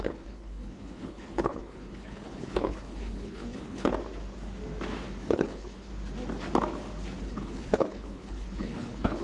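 Tennis ball struck back and forth by rackets in a baseline rally on clay: about nine crisp hits, evenly spaced about a second and a quarter apart.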